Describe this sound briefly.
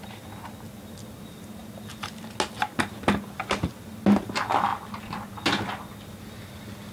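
Computer keyboard being typed on in short, scattered runs of clicks.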